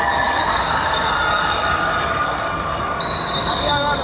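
Shouting voices and crowd noise in a reverberant indoor sports hall, with a shrill whistle. The whistle sounds faintly early on and is held loudly for about the last second.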